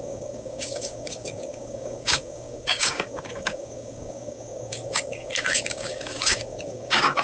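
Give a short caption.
Glossy slime squeezed and kneaded by hand, giving off irregular sticky clicks and pops.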